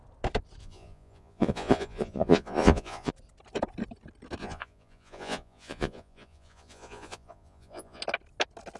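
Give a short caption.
Cast-iron parts and hand tools of an old hand-crank drill press being handled on a wooden bench.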